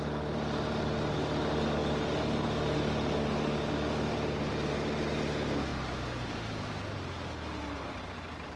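Tractor engine running steadily. About six seconds in its note drops, and it fades away toward the end.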